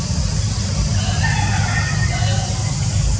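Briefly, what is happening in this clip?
Outdoor tree-canopy ambience: a steady high hiss over a low rumble.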